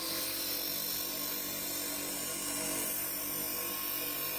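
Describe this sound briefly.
Bench grinder motor running with a steady whine while a steel knife blank is ground against the wheel to cut the blade bevel, a loud hissing grind.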